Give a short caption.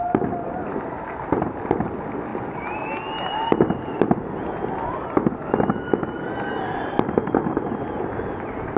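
Fireworks going off.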